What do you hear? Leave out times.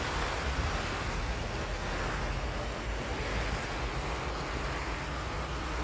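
Steady road traffic: cars, vans and trucks driving past on a snowy road, their tyre noise swelling and fading as each vehicle goes by over a continuous low rumble.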